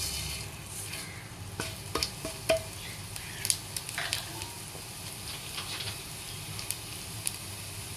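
Hot ghee sizzling in a pot as fennel seeds and whole spices fry, with a wooden spatula stirring and several sharp taps against the pot. This is the tempering stage, the spices frying until fragrant.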